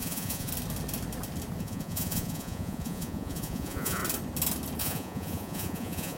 Ruppichteroth, inside super market
recorded june 25th, 2008, around 10 p. m.
project: "hasenbrot - a private sound diary"
Ruppichteroth, Germany